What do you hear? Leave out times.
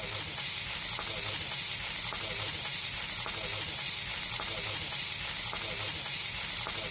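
Dried salted fish (tuyo) frying in shallow oil in a wok: a steady sizzle.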